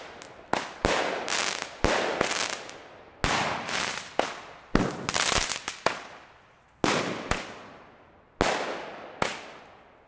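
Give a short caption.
Gao Elegia firework battery going off.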